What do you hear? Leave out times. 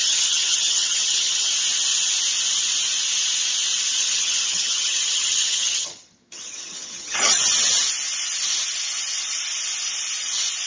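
Steady hiss of steam venting from a stovetop pressure cooker's valve: the cooker has come up to pressure.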